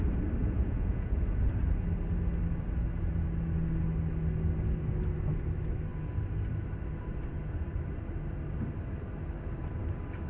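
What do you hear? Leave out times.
Cabin noise of a Boeing 737-800 rolling out on the runway just after landing.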